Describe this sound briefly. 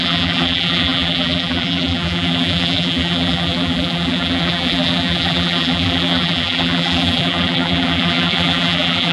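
John Deere S690 combine and John Deere 9410R tractor running together in a steady diesel drone as the combine threshes wheat and unloads on the go into a grain cart.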